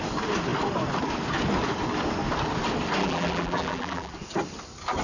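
1886 Scheidler steam tractor running, steam hissing over a busy mechanical clatter. The noise drops away near the end, leaving a few separate knocks.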